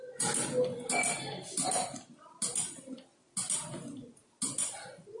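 Computer mouse clicks and keyboard key taps: about seven short pairs of sharp clicks, roughly one pair a second, as cells are picked and minus signs typed into a spreadsheet formula.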